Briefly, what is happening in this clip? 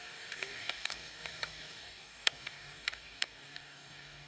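Snowmobile engine running under way, its pitch rising and falling with the throttle.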